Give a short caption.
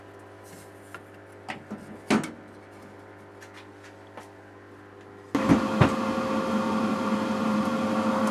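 K40 laser cutter's upgraded exhaust, a 3-inch inline blower, and its air assist running steadily while the laser cuts MDF.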